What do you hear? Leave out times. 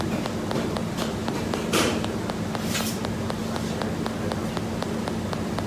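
Steady hum of a commercial kitchen, with its extractor hood and equipment running, under fast, regular faint ticking.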